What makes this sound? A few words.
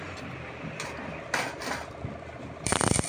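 hammer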